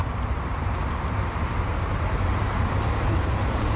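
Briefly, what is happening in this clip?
A column of heavy KamAZ military trucks driving past one after another, their diesel engines running with tyre noise on the road. The sound swells several times as each truck comes close.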